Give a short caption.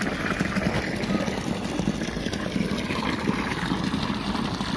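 Hot spring water pouring from a pipe into a concrete tank: a steady splashing rush of falling water.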